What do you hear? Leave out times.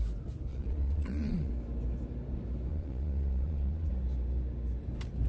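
Car driving along a road, heard from inside the cabin: a steady low engine and road rumble.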